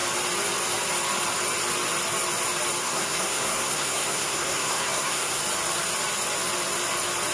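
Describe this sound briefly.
Large vertical sawmill bandsaw sawing a teak log as the rail carriage feeds it through the blade, a loud steady machine noise with a hiss of the blade in the wood.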